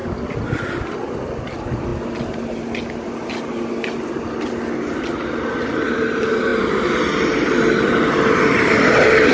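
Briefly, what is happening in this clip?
Motor vehicles on a highway: a steady engine hum with swells as traffic passes, and indistinct voices.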